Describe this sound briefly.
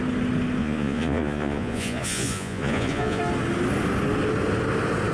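Automated side-loader garbage truck running its engine at a steady speed while the hydraulic arm lifts and dumps a plastic polybin, with occasional knocks of the bin and arm.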